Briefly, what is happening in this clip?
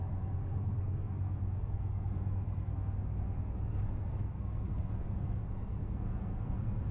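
DAF XF truck's diesel engine running steadily under way, a low droning hum.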